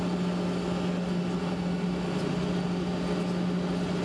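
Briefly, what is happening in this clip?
Cabin noise of a Canadair Regional Jet taxiing: the steady hum of its rear-mounted General Electric CF34 turbofans at low power, with a strong low drone.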